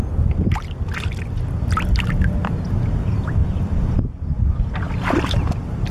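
Shallow water sloshing and splashing at the shoreline in several short bursts, over a steady wind rumble on the microphone.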